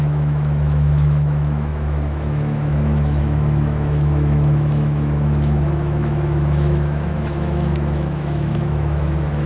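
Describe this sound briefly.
A steady low drone made of several held low tones, with faint scattered clicks above it.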